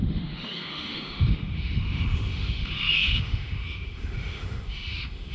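Birds calling several times over a low rumble of wind on the microphone.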